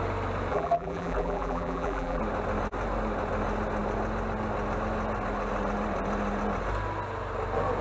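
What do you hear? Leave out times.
Diesel engine of an Atlas 1602 wheeled excavator running steadily as the machine drives over snow. Its note shifts a few times with throttle and load, and a few sharp knocks come from the machine.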